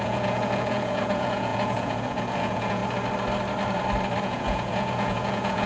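Cuisinart ICE-30R electric ice cream maker running, its motor giving a steady hum as it turns the frozen bowl and churns custard into ice cream.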